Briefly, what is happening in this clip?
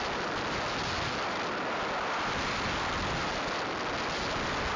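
Loud, steady rush of freefall wind over a camera's microphone.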